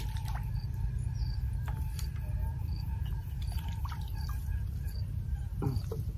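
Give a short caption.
Outdoor ambience.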